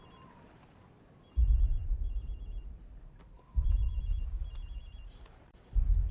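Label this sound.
telephone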